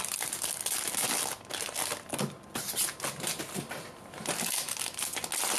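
Foil trading-card booster pack wrappers crinkling and being torn open by hand, in irregular bursts, loudest about a second in and again near the end.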